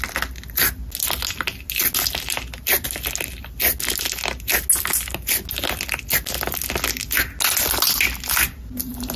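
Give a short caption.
Crunchy slime packed with clear beads being poked and pressed by fingers, giving rapid crackles and pops.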